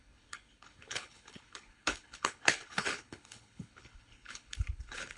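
White foam and plastic packaging wrap rustling and crinkling as it is handled and pulled open, in short irregular scrapes and crackles. A couple of low thuds come about four and a half seconds in.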